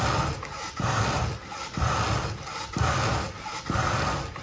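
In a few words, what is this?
bellows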